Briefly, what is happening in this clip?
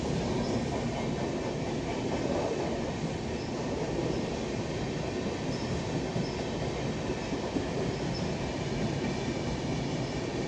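Indian Railways passenger train running through a station.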